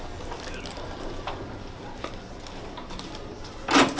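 Low room tone with faint rustles and small knocks as a patient is held in position on a chiropractic treatment table, then a sudden loud burst of sound right at the end.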